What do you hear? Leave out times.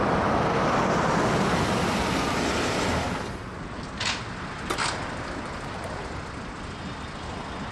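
A small old car drives up and pulls to a stop.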